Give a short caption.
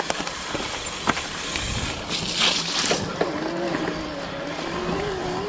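Electric mountain bike riding a dirt forest trail: wind rumble on the camera microphone, tyre noise, and scattered rattles and knocks from the bike.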